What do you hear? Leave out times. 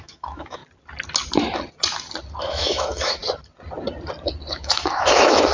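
Close-miked mouth sounds of eating chicken curry and barley dhido by hand: irregular chewing, crunching and wet smacks.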